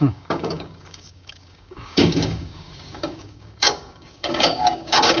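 Clicks, clanks and scrapes of a hand wrench working on a battery's cable terminals, in short uneven bursts, with a sharp click about three and a half seconds in and a cluster of clatter near the end.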